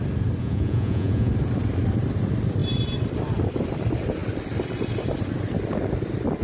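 Motorcycle on the move: wind buffeting the microphone over the steady drone of the engine, with rougher crackling gusts in the second half. A brief faint high beep sounds about two and a half seconds in.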